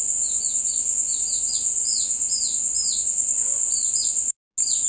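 Small birds chirping: a run of short, quick chirps, repeated several times a second in little groups, over a steady high cricket trill. All sound drops out for a split second about four and a half seconds in.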